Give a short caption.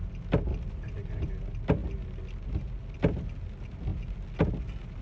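Inside a car driving on a flooded, rain-soaked road: a steady low rumble of the car and its tyres in water.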